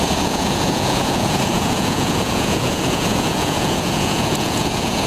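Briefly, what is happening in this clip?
Whitewater rapids rushing over and around boulders: a loud, steady roar of water.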